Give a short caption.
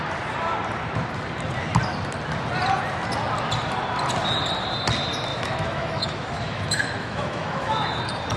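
Indoor volleyball match in a large echoing hall.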